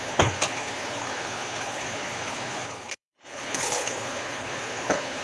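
Bread rolls deep-frying in hot oil, a steady sizzle. Near the start come a couple of sharp clicks from the metal slotted spatula. The sound cuts out briefly just past halfway, then the sizzle resumes.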